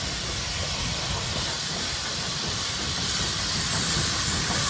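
Steam locomotive approaching, its hissing steam and running noise growing steadily louder as it nears.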